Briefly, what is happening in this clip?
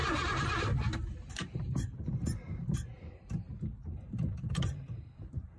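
A car engine running.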